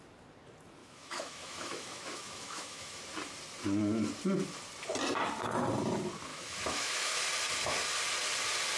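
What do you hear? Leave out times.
Chopped vegetables frying in oil in a stainless steel saucepan.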